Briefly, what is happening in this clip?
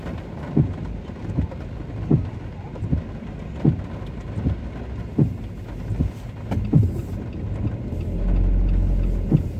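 Rain on a car's windshield and body heard from inside the cabin.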